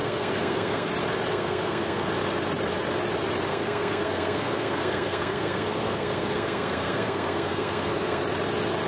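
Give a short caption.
Jiangdong 8 hp single-cylinder diesel engine running steadily under load, driving a belt-driven coffee mill that is grinding dried coffee beans. The engine and mill make one even, unbroken mechanical din.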